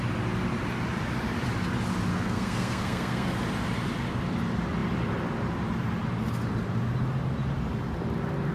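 Adventure-touring motorcycle engine idling steadily.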